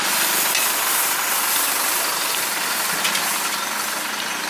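Steady hissing background noise of a roadside food stall, with a sharp utensil click about half a second in and a few lighter clicks near the end.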